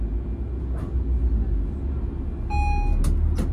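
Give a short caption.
Inside a tram's driver cab: a steady electrical hum while the tram stands.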